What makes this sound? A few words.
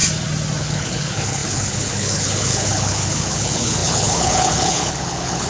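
vehicle engine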